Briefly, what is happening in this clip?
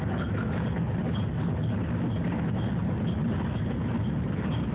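JR 113 series electric train running, a steady low rumble of wheels and running gear heard from inside the cab.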